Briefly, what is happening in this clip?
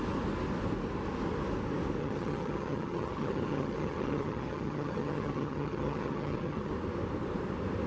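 Chicago 'L' 5000-series rapid transit cars running at an elevated station: a steady noise of steel wheels on the rails and the cars' motors, with a few faint squeals.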